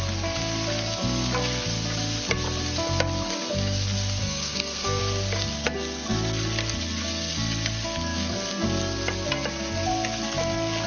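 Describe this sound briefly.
Shrimp and sliced satsuma-age fish cakes sizzling in hot olive oil with garlic in a frying pan, stirred and turned with a wooden spatula.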